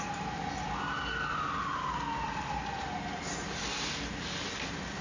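Emergency vehicle siren wailing: a steady tone that jumps up about a second in, then glides slowly down and fades out by about three and a half seconds.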